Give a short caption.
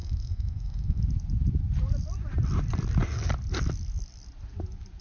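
Wind buffeting the microphone.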